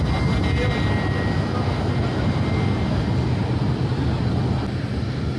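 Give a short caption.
Steady droning hum of an electric multiple-unit train standing at the platform, with a faint steady high whine over it.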